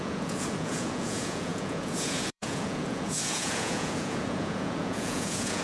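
Steady rumbling, rushing roar with swells of hiss, loudest about three seconds in, broken by a sudden brief dropout a little under two and a half seconds in.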